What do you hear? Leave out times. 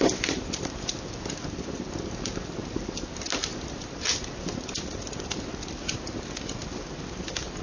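Fire crackling: irregular sharp pops and snaps over a low, steady hiss, with a few much louder snaps scattered among the small ones.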